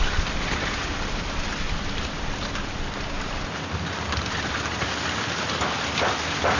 Rue de l'Église, Chindrieux, France - Bananier
Feuilles de bananier dans le vent, ici les feuilles des bananier sont souvent en lambeaux et en partie sèches nous sommes loin du cliat tropical humide, elles sonnent d'une manière particulière dans le vent en se frottant les une contre les autres.
France métropolitaine, France